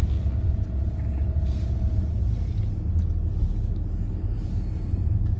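Low, steady rumble of engine and road noise inside a moving car's cabin as it drives slowly on a wet town street.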